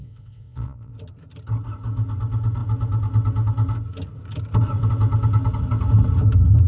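Toyota MR-S's 1ZZ-FE 1.8-litre four-cylinder engine with stock exhaust starting up after a spin, a couple of clicks then the engine catching about one and a half seconds in and running steadily, getting louder near the end as the car pulls away.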